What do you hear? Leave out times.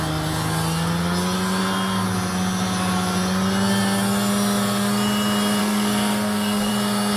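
Polaris 500 snowmobile's two-stroke engine running steadily at speed, heard from the seat.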